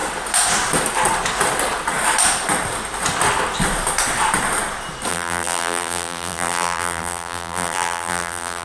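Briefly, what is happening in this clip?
Table tennis practice against a ball machine.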